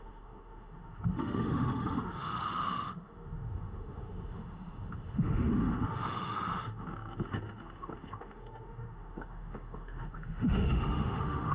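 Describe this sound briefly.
Scuba regulator breathing heard underwater.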